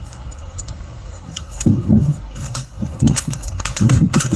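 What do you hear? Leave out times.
Small pieces of scrap metal clinking and clattering as they are handled, an irregular run of sharp clicks with clusters of duller knocks.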